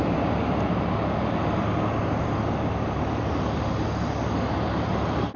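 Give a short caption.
Distant jet noise from a Boeing 747-8I climbing away, a steady rumble.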